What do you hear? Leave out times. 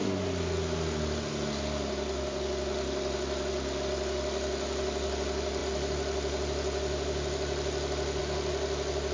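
Porsche 991.2 Carrera 4S's 3.0-litre twin-turbo flat-six cold-started.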